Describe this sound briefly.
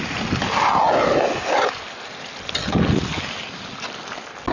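Meat and tomato stew sizzling in a metal pan.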